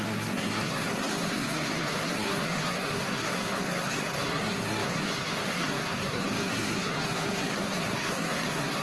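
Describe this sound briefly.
Multi-purpose chopper-shredder-grinder machine running steadily, a constant engine-like drone that holds the same pitch throughout.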